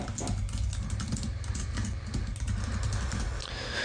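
Typing on a computer keyboard: a quick, continuous run of light key clicks.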